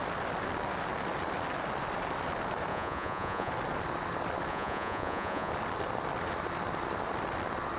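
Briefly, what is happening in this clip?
A Bixler foam model plane's electric pusher motor and propeller whine steadily with a high note that wavers slightly, under constant wind rush on the onboard camera's microphone.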